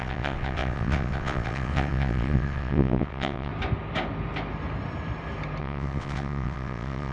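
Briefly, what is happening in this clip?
Boom truck engine running steadily while its crane lifts a pallet of tiles.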